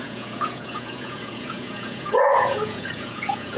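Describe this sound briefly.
Water trickling steadily into an aquarium, with many small scattered drips and plinks.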